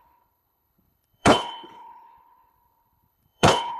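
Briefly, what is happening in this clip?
Glock pistol fired at hanging steel targets.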